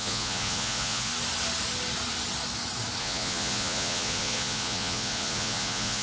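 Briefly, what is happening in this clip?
Compressed-air paint spray gun with a gravity-feed cup, hissing steadily as it sprays paint onto a car body.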